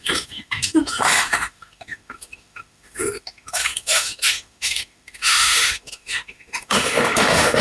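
Scattered clinks and scrapes of stainless steel plates, bowls and a serving pot as food is served and eaten by hand, with some chewing.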